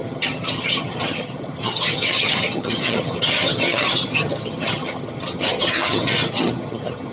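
Trading cards and their packaging being handled on a table: a series of short, irregular rustles and light clicks, loudest about six seconds in.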